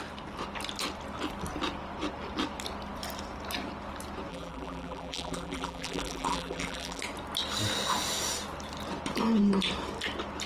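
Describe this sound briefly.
People slurping up spicy instant ramen noodles, with several drawn-out slurps, and forks clicking against plates in between.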